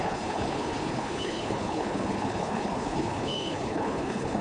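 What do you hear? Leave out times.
Otis Series 5 elevator car running.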